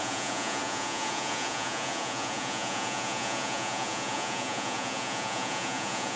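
Van de Graaff generator's electric motor and belt running with a steady hum, carrying charge up to the dome.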